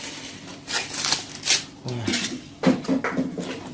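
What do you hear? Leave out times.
Aluminium foil crinkling and tearing in irregular rustles as it is peeled open by hand from roasted sweet potatoes, with louder bursts of handling now and then.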